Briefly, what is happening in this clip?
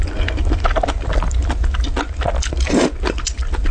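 Close-miked eating: noodles slurped off chopsticks and food chewed with many short, sharp wet smacks and clicks, over a steady low hum.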